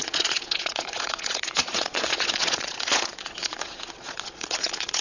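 A wrapper being crinkled and pulled open by hand, a steady run of crinkling with sharp crackles.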